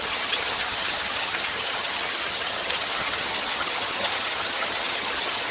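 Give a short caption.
Steady rain falling: an even hiss dotted with many small, sharp drop ticks.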